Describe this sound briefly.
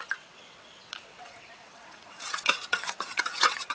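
Wire whisk beating eggs in a stainless-steel bowl.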